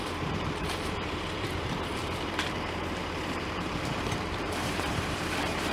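Fire engine idling steadily, with faint rustling from a plastic dump-tank liner being unfolded over the pavement.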